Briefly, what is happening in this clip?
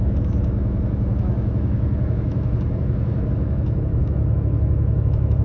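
Steady low rumble of a moving vehicle.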